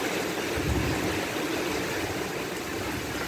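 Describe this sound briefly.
Heavy rain pouring steadily, an even hiss of rain falling on the road and roofs.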